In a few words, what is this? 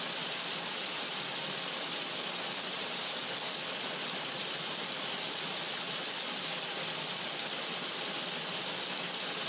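rain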